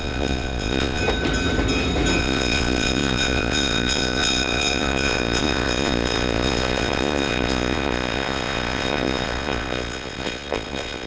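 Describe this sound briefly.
Burlington EMD E5 diesel passenger locomotive, with its two 12-cylinder 567 engines, runs toward and past, growing louder.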